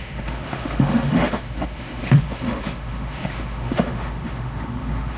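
Packaging being handled and taken off a new laptop: soft rustling with a few light knocks and taps, the sharpest about two seconds in.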